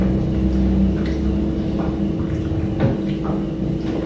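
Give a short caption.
Scattered light clicks and taps of a meal at the table, spoons and fingers on plates, about four or five in all. A steady hum lies underneath.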